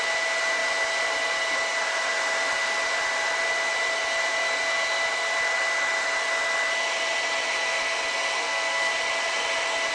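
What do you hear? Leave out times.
Hand-held hair dryer running steadily, an even rush of air with a steady high whine, blowing hot air onto a vinyl sticker on a motorcycle fairing to soften its adhesive for peeling.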